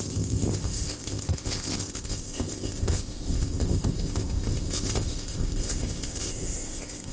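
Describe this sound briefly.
Bicycle ridden over pavement slabs and kerb edges: a steady low rumble of tyres and wind, broken by frequent irregular clicks and knocks as the wheels hit joints in the paving and the bike rattles.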